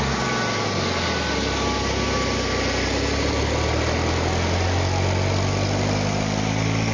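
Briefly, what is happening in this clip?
Tractor diesel engines straining at full throttle under heavy load in a tractor tug-of-war pull.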